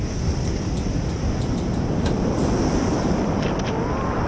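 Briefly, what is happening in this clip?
Surf breaking and washing up a cobble beach, with wind buffeting the microphone.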